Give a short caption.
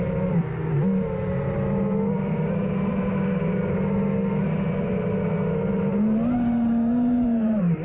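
Armattan Rooster racing quadcopter in flight, its Brotherhobby Returner R6 brushless motors spinning HQ 5.1x4.6x3 tri-blade props in a loud, steady whine. The pitch swoops up and down as the throttle is punched and eased.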